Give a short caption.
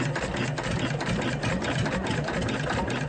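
Vintage stationary engines running steadily, with a fast, even beat and no change in speed.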